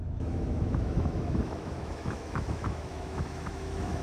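Rushing wind and road noise from a moving Land Rover Defender with a side window open, over a low engine and tyre rumble; the hiss comes in suddenly about half a second in, with a few faint ticks.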